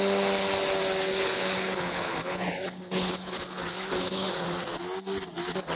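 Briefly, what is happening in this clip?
Cordless battery string trimmer with its motor at the cutting head, running with a steady motor hum.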